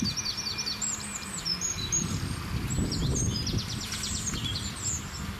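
Small songbirds chirping and twittering in quick runs of high notes, with a fast trill about halfway through. A low rustling noise swells under them in the middle.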